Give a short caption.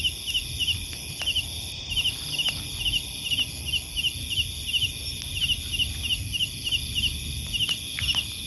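Night insects.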